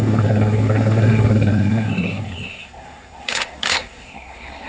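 A deep, drawn-out elephant rumble that fades out after about two and a half seconds, then two sharp SLR camera shutter clicks about a third of a second apart.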